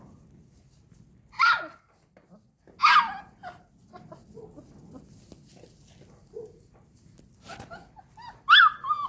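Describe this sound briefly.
Akbash puppies play-fighting, giving high-pitched puppy yips and small barks.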